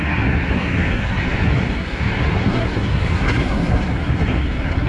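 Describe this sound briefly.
Wind buffeting the microphone of a camera riding on a racing bicycle at speed: a loud, steady, deep rush of air noise.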